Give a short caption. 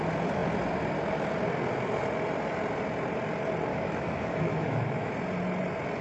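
Steady roar of a blowtorch flame burning without a break.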